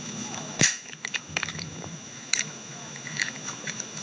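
Small hinged plastic sewing-kit case snapping shut with one sharp click about a second in, followed by a second, fainter click and light ticks of handling.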